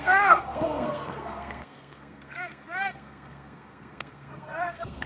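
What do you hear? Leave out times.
Baseball game sound outdoors: voices calling and shouting at intervals over a steady low hum, with a few sharp knocks.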